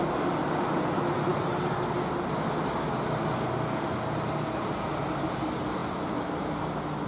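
Hitachi ZX200 hydraulic excavator's diesel engine running steadily with a low hum while it works its boom and bucket digging river sediment. A higher steady tone joins about two and a half seconds in.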